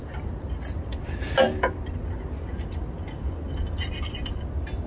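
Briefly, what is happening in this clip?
Small metallic clicks and clinks of needle-nose pliers against a governor spring and its linkage on a four-stroke engine, while the spring is being hooked into its hole.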